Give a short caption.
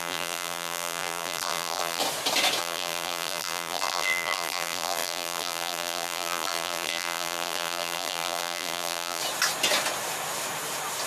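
Metal ladle scraping and clanking against a wok during stir-frying over a gas burner, with frequent sharp clinks over a steady hiss of burner and sizzling food.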